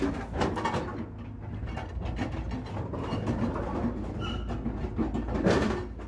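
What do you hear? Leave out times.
A scrapyard excavator's engine runs steadily under a hydraulic scrap-grapple claw. Over it come repeated crunches, bangs and brief screeches of car-body metal being gripped and torn.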